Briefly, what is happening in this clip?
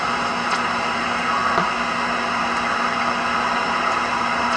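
Steady band noise hissing from a homebuilt BITX HF receiver's speaker as its single tuning knob is turned across a quiet band with almost no signals.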